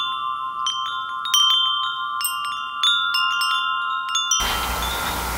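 Wind chimes ringing: irregular, overlapping strikes at a few fixed pitches, each note ringing on. About four and a half seconds in, a steady rushing hiss comes in and the chimes fade under it.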